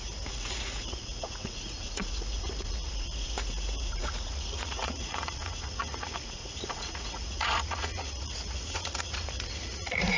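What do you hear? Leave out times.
Wind buffeting the microphone as a steady low rumble.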